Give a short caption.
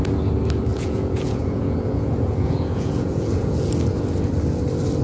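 Outdoor natural ambience: scattered short bird chirps over a steady high-pitched insect drone and a low rumble, with a couple of sharp clicks.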